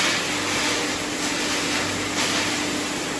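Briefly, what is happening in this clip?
Machinery of a pellet production line running: a steady mechanical hum with one constant tone under it, and frequent clicks and rattles throughout.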